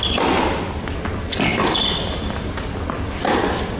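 Tennis rally: a racket strikes the ball three times, about one and a half to two seconds apart, each hit sharp and ringing in a large indoor hall.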